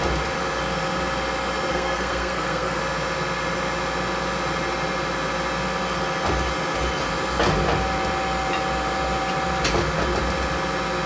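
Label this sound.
hydraulic press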